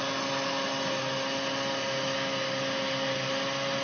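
Electric countertop blender running steadily, churning a creamy liquid mix in its jar: a constant motor whine over a rush of noise.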